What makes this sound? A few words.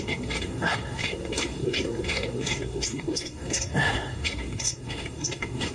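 ratcheting wrench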